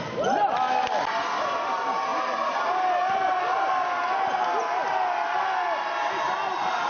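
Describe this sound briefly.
Voices shouting and calling over one another in a large hall, with a basketball bouncing on the gym floor during play.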